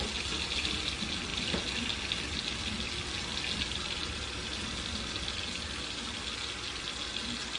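Kitchen faucet running steadily onto wet hair, the water splashing into a stainless steel sink and down the drain.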